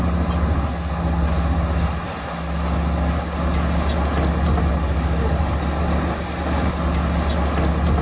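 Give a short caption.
Heavy diesel earthmoving machinery running with a steady low engine drone.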